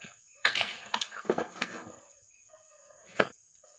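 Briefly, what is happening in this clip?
Aluminium cans and wire being handled.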